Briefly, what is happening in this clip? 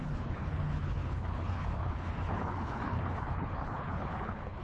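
Steady low vehicle rumble.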